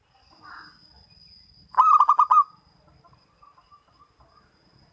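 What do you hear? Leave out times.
Zebra dove (perkutut) cooing.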